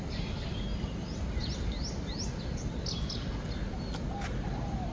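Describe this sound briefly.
Birds calling: short, high, upward-sweeping chirps that come in bunches, mixed with soft lower notes, over a steady low background rumble.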